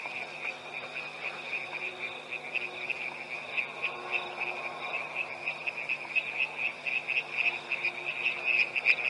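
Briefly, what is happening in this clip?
Night chorus of calling frogs and insects: a steady high trill.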